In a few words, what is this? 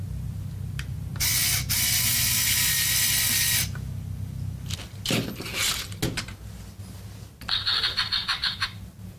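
robot motor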